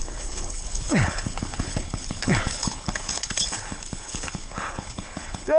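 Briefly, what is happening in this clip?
Irregular pops and snaps of paintball fire.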